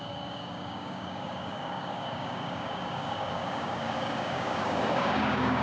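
A motor vehicle approaching, its noise growing steadily louder, with a low engine hum coming in near the end.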